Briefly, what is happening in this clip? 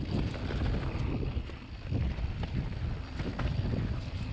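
Mountain bike descending a dirt trail: wind buffeting the microphone and tyres rumbling over the dirt, with frequent knocks and rattles from the bike over bumps.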